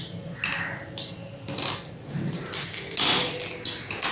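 Light clicks and clinks of small parts being handled on a tabletop as a metal RC-plane spinner and its bolt are taken off a propeller and set down, with a sharper clack about three seconds in.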